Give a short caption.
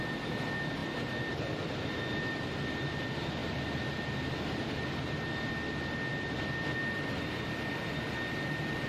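Loud, steady machinery noise of a ship's engine room, running engines and pumps, with a steady high whine over a dense din.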